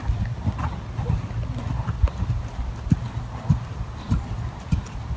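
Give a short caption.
Ridden horse's hooves striking soft sand arena footing.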